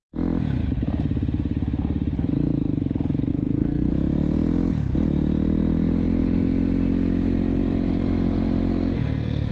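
Enduro dirt bike engine running under way at a steady note as the bike rides along a wet trail, with a short dip in pitch about halfway and a change near the end. The sound drops out completely for a moment just after the start.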